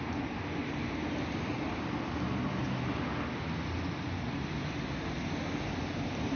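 Steady outdoor background rumble with a faint low hum, unbroken and even in level.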